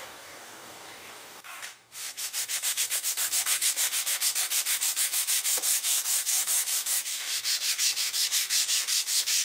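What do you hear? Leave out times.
Sandpaper on a hand sanding block rubbed back and forth over wood veneer, sanding a freshly glued-in veneer patch.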